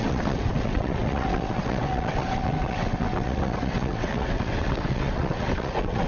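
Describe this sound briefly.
Moving express train's running noise heard from on board: a steady rumble with wheels clattering over the rail joints.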